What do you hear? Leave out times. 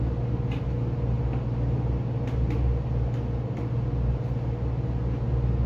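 A steady low machine hum.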